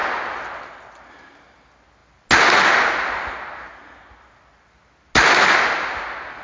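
Ruger LCP II .22 Long Rifle pocket pistol firing two single shots about three seconds apart. Each shot's echo dies away over about a second and a half. The echo of a shot just before fades out at the start.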